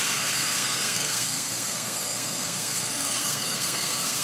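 Steady hiss of a TIG welding arc on a pipe joint.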